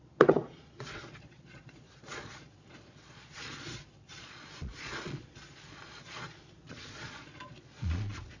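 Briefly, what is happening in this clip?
Yeast bread dough being kneaded by hand in a wide, shallow bowl.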